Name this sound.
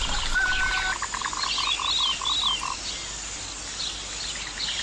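frogs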